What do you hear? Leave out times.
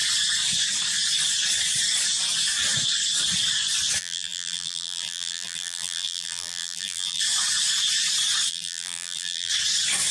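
A steady, high-pitched insect drone with a few faint clicks or rustles.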